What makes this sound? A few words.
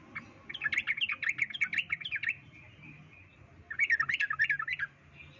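bulbul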